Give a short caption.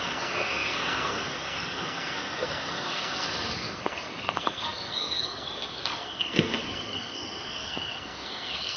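Small birds chirping and singing over a steady background hiss.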